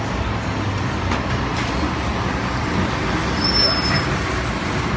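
Interior running noise of an MTR M-Train on the Tsuen Wan Line pulling into a station: a steady low rumble from the car, with a faint thin whine about three and a half seconds in.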